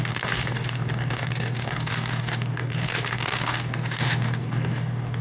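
Plastic wrapping of a sealed trading card deck crinkling and tearing as it is cut open, in irregular rustles that die down about four and a half seconds in. A steady low electrical hum runs underneath.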